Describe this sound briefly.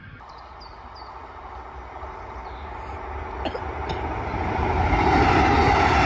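A passing train.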